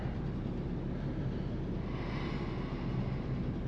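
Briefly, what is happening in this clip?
Motorhome's basement central air conditioner running: a steady rush of air with a low hum underneath.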